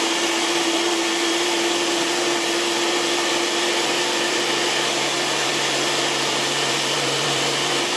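Electric mini food chopper running steadily with an even motor whine, held on by pressing down its top, blending a wet sauce of mango, canned tomatoes and spices.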